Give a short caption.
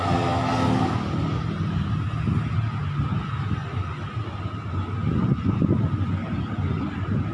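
Diesel passenger train pulling away and gathering speed.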